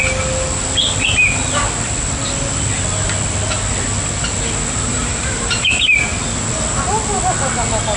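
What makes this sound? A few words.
bulbul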